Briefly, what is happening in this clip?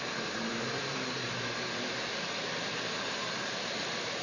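Steady whirring hiss of a small motor-driven fan, with a faint low hum.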